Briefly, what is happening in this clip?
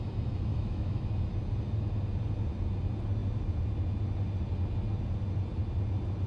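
Jet airliner engines in flight: a steady, unchanging drone with a strong low rumble and a faint high whine over it.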